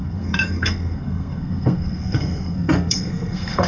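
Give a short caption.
Steel sockets, breaker bars and wrenches clinking and knocking against each other and against a motorcycle rear sprocket's bolt and nut as they are fitted and turned, about a dozen irregular sharp clinks over a steady low hum. This is the last of six sprocket bolts being tightened through a set angle.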